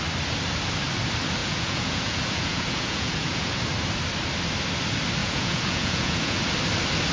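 Steady rushing noise of wind, even and unbroken.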